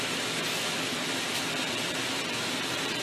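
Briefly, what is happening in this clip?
Steady, even hiss throughout.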